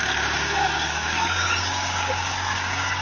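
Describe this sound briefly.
Case IH JX50T tractor's diesel engine running steadily under load while pulling a rotary tiller through the soil.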